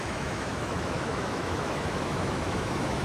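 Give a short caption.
Steady rushing of a waterfall that is running low on water.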